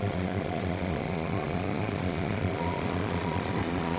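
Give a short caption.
Interior of an MTR M-train electric multiple unit pulling out of a station and gathering speed.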